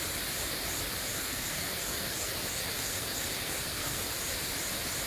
陽金公路, Taiwan - Cicadas and Stream
Cicadas and Stream, Traffic Sound
Sony PCM D50 (soundmap 20120711-50 )
New Taipei City, Taiwan